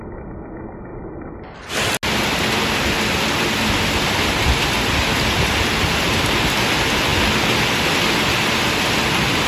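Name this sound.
rain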